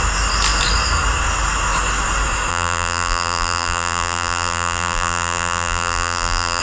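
Steady hiss of recording noise with a faint low hum underneath, and a single click about half a second in.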